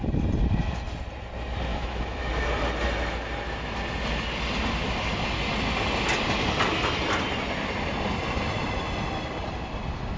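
R150 diesel-electric locomotive and its freight wagons passing close by: the locomotive's engine rumble is loudest in the first second, then the wagons roll past with wheels clacking over the rail joints, with a few sharp high squeaks about six to seven seconds in.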